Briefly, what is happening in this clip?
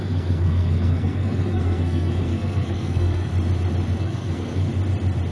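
Vehicle engine running steadily, heard from inside the cab as a loud, even low hum.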